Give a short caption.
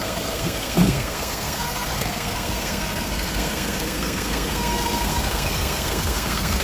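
2012 Kia Bongo III box truck's diesel engine idling steadily at about 800 rpm, with a couple of short knocks.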